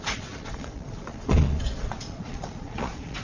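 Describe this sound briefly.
Scattered clicks and knocks of a hand tool and metal parts as an Allen driver turns the tire carrier's hinge bolts, with a few louder thumps spread through.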